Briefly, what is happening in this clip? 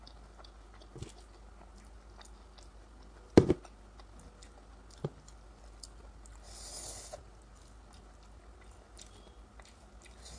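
Close-miked eating sounds: a person chewing and biting mouthfuls of food.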